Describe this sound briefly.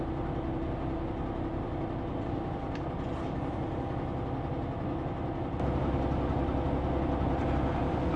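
Steady drone of a JR Shikoku 2000 series diesel railcar's engines heard inside the passenger car.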